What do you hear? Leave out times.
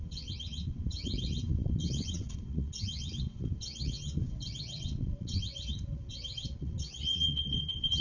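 Young birds' begging calls.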